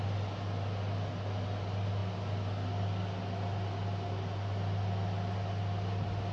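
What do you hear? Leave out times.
KONE MiniSpace traction elevator car riding with a steady low hum and, for the first part, a faint high whine. Two brief thumps come through.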